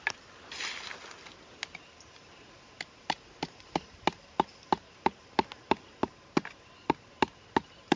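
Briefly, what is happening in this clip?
A hand blade chopping a dry stick on the ground.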